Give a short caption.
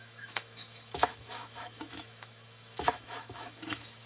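Large kitchen knife chopping green onions on a wooden log block.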